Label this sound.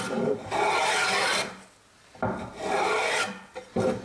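hand plane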